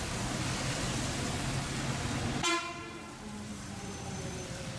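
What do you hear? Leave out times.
City buses moving through a bus station on wet pavement: steady engine and tyre noise.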